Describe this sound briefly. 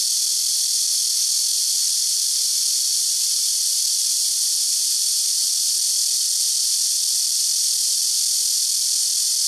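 Black cicada (Cryptotympana atrata) calling.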